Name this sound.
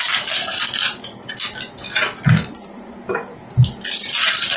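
card pack wrapper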